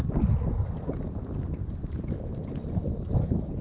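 Wind buffeting the camera microphone, a steady low rumble with scattered small ticks.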